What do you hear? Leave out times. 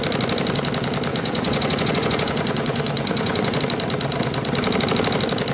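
Industrial sewing machine running at speed, its needle stitching a fast, even chatter while a terry-cloth bib is guided under it by hand.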